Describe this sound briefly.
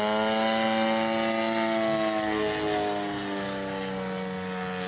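DLE 111 twin-cylinder two-stroke gas engine of a 100cc-class RC Yak aerobatic plane in flight.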